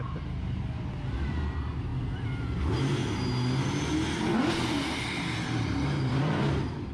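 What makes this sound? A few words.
car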